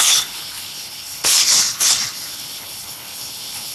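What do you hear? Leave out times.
Kazan Afghan pressure cooker at full pressure on the campfire, its pressure release valves hissing steadily.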